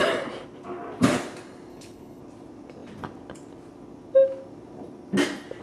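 A man coughing and gagging on a mouthful of food, in three sharp bursts: one at the very start, one after about a second and a half, and one near the end. It is a sign of the nausea he says is setting in as he eats.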